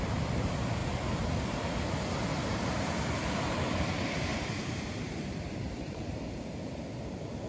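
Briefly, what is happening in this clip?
Ocean surf breaking and washing up a sand beach, a steady rushing noise that swells and eases with each wave, with wind buffeting the microphone.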